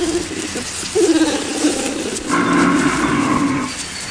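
Brown bear cubs crying in long, moaning calls, three in a row, the last the longest and strongest: distress cries of frightened cubs as another bear approaches.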